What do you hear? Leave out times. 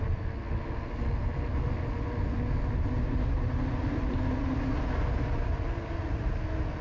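Ride-along sound from an electric mountain bike on the move: a steady rumble of wind on the microphone and tyre noise, with motor traffic passing.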